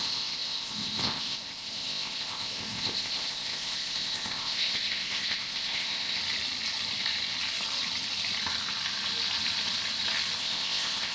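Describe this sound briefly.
Marinated quail pieces sizzling loudly as they shallow-fry in hot oil in a metal wok.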